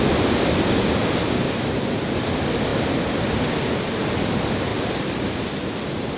Long Lane, Ackworth, West Yorkshire, UK - Strong wind in dry oak leaves